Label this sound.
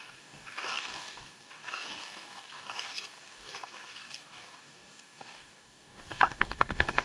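wading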